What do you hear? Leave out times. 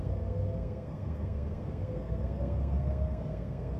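Inside a moving New Flyer Xcelsior XD60 articulated diesel bus: a steady low engine and road rumble, with a drivetrain whine that slowly rises and falls in pitch as the bus speeds up and slows in traffic.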